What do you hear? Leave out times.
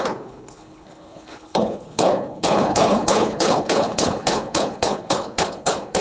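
Electric arc welding crackling and sizzling in runs that stop briefly and start again.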